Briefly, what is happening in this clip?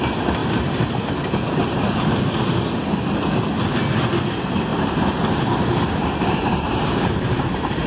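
Freight train of tank cars rolling slowly past, a steady rumble and clatter of steel wheels on the rails.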